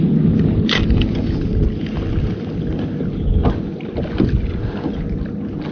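Wind buffeting the microphone over a steady low rumble on a fishing boat, with one sharp click about half a second in and a few fainter ticks later.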